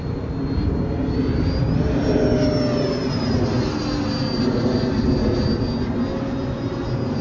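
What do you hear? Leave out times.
Freewing F-4D Phantom RC jet's 90 mm electric ducted fan whining in flight.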